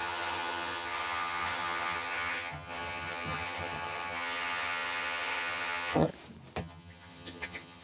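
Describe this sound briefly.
A corded power tool runs steadily while cutting into a black polyethylene sheet.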